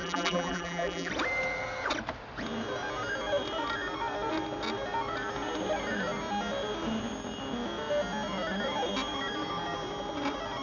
Sound effects > Other
real printer in a garage printing on some plastic sheet. Recorded with a phone samsung s21
printer, garage, plastic